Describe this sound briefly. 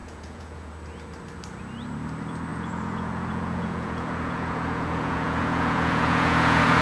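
A 2007 Pontiac G6 GT's 3.5-litre V6 running through a Classic Performance GT-R aftermarket exhaust, holding an even note as the car approaches and grows steadily louder.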